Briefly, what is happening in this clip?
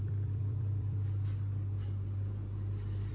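Dodge Charger Hellcat's supercharged 6.2-litre HEMI V8 idling with a steady low rumble. Its exhaust leak has just been repaired, so it sounds like a normal car again rather than like a motorcycle.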